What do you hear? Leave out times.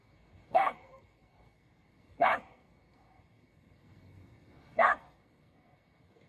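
A dog barking.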